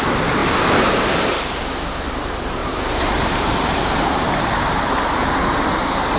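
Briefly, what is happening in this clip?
Ocean surf breaking and washing up a sandy beach: a steady rush of water that swells several times, with wind buffeting the microphone.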